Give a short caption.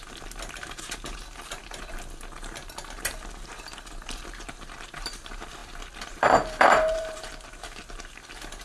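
Cooking in a pan of chicken stew: a utensil stirring and knocking against the pan with scattered sharp clicks.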